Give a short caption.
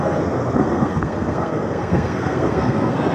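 A motorbike running along a dirt road, heard as a loud, steady wash of wind on the microphone mixed with engine and road noise.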